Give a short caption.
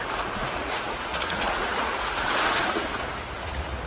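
Sea waves washing onto a beach: a steady rushing with a few louder swells, and some wind rumbling on the microphone.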